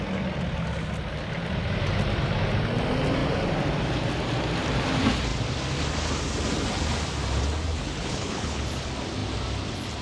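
Off-road 4x4 engine running under load, its note climbing from about one and a half to five seconds in, under a loud steady rushing noise.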